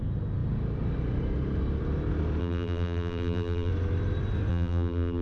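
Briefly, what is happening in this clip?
Yamaha motorcycle engine running at a steady cruise while riding in traffic, its pitch drifting gently, under a constant low rumble of wind and road noise.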